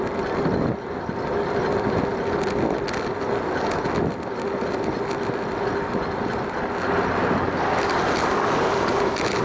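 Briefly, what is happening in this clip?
Wind and road noise from a camera mounted on a moving bicycle. A steady hum runs under frequent small clicks and rattles as it rolls over the pavement.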